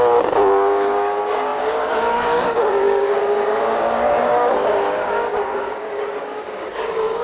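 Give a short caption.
A V8 Supercar's 5.0-litre V8 engine at racing speed. Its note climbs and drops back sharply at each gear change, several times.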